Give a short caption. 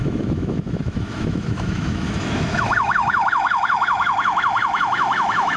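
Fire engine's diesel engine growing louder as the truck pulls out.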